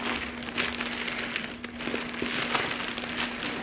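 Plastic mailer bag and the plastic bags of clothes inside it crinkling and rustling as they are handled and pulled out, with irregular crackles.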